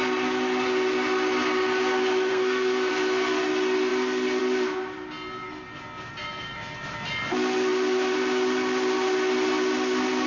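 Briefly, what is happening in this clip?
Steam locomotive No. 4501's chime whistle blowing the grade-crossing signal as it approaches.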